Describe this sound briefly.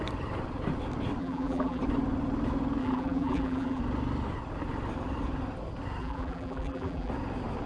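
Honda CB Shine 125's single-cylinder four-stroke engine running while the motorcycle rides along a rough off-road track.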